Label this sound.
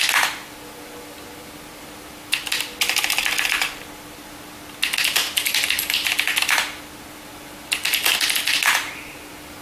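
computer keyboard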